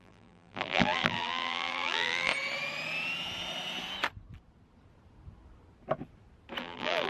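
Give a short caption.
Cordless DeWalt drill/driver working screws in a wooden plank through a magnetic quick-change bit holder: about six separate runs of motor whine, each rising in pitch as the motor speeds up. Short clicks and taps come in the gaps between runs.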